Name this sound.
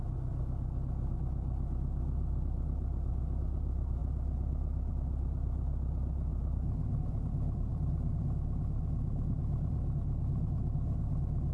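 aircraft engine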